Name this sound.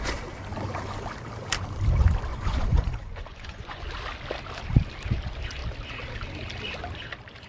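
water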